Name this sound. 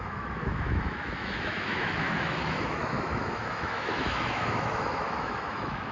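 police siren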